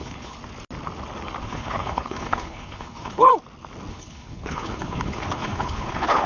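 Santa Cruz Bronson mountain bike descending a dirt singletrack at speed: the tyres roll and crunch over the trail and the bike rattles and clicks over bumps, with wind on the microphone. A short squeak about three and a half seconds in is the loudest moment.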